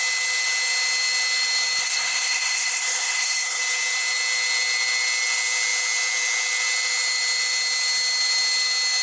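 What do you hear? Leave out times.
Sped-up time-lapse sound of a CNC router spindle milling a board while a shop vacuum runs, turned into a steady high-pitched whistle of several held tones over a hiss.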